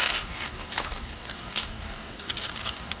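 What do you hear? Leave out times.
Fillet knife cutting through a small yellowtail snapper on a fish-cleaning table: scattered crunches, clicks and scrapes as the blade works along the fish.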